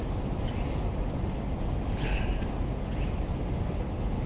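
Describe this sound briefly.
Insect trilling steadily on one high, unbroken note.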